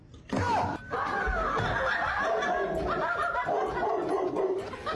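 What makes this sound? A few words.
dog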